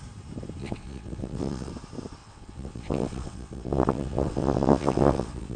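Wind buffeting an outdoor microphone in uneven gusts, a low rumble that swells loudest in the second half.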